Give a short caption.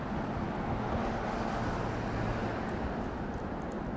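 City street traffic noise: a steady low rumble of cars on the avenue.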